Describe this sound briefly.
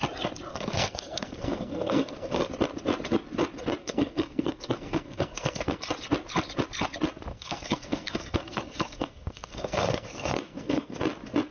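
A person biting and chewing a crisp, sugar-coated fried tartary buckwheat pastry close to the microphone: continuous dense crunching and crackling.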